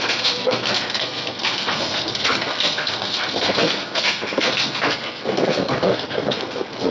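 West Highland White Terrier puppies and dogs playing on a wooden floor: a busy, irregular clatter of claws clicking and scrabbling, with a short puppy vocal sound near the start.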